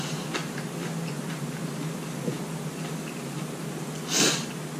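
A short, forceful breath through the nose about four seconds in, over a quiet room with a steady low hum.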